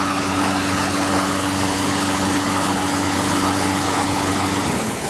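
An engine runs at a steady, unchanging pitch over a broad rushing roar, and the engine hum stops about four and a half seconds in.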